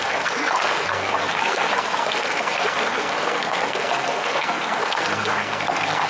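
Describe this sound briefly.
Small waterfall running steadily: a continuous splashing, trickling rush of falling water.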